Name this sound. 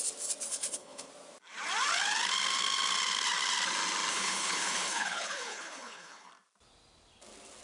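food processor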